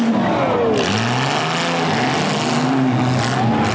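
Several demolition derby cars' engines revving at once, their pitch rising and falling as the cars manoeuvre, over a dense wash of noise.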